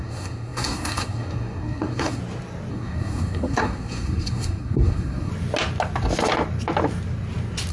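Plastic takeout cups and lidded containers being handled and set down in a cardboard box on a foil tray: scattered light clicks, knocks and crinkles, a little cluster of them near the end, over a steady low hum.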